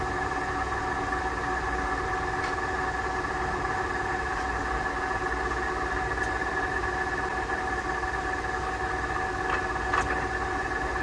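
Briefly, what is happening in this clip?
Vanguard CA6250C engine lathe running steadily: a low hum with a steady gear whine from its geared headstock.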